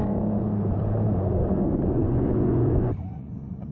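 Aston Martin DBS V12 exhaust note heard from beside the tailpipe as the car pulls in a lower gear under moderate throttle. Its note steps lower a little past two seconds in, and the loud sound cuts off suddenly about three seconds in.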